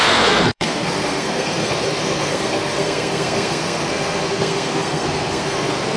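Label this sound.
jet engine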